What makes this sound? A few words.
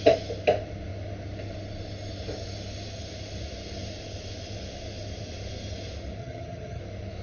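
kitchen utensils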